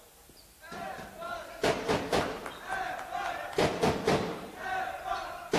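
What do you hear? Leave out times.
A handball bouncing on a wooden sports-hall floor.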